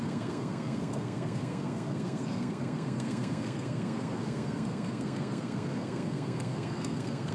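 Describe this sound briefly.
Steady low rumble of an airliner's underwing jet engines and airflow, heard from inside the passenger cabin.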